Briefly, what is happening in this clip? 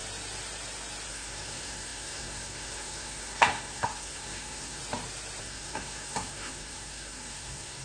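Chopped vegetables sizzling steadily in a nonstick pan as they sauté with salt to soften.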